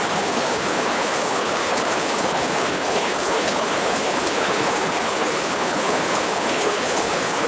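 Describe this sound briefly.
Steady spring rain: an even hiss of many drops.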